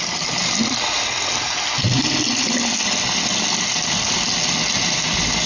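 Water running steadily from a tap into a sink.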